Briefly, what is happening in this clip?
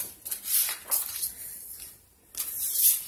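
Sheets of paper and cardstock rustling and sliding against each other as they are leafed through by hand.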